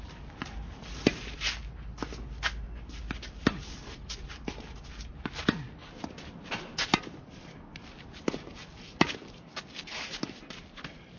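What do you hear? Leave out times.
Tennis shoes scuffing and stepping on a dirt court.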